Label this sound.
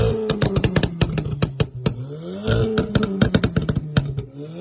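car exhaust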